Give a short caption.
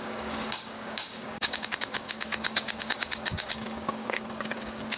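Hand hammer forging a red-hot steel hoe blade on a flat steel block anvil.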